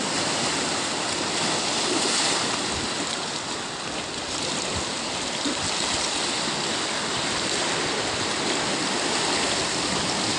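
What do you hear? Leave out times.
Sea waves washing and swirling among coastal rocks, a steady rush of surf.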